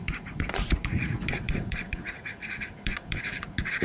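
Pen stylus writing on a tablet screen: faint scratching strokes broken by sharp little taps, several a second, as letters are put down.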